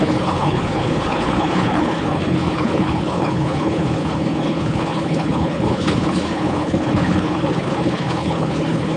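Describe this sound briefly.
Off-road vehicle engine running at low speed as it crawls along a rough dirt trail.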